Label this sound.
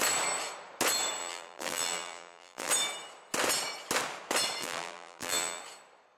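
gunshots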